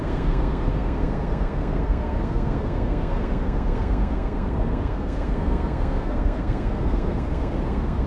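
Loud, steady rumbling noise, heaviest in the lowest range, with no distinct events or tones.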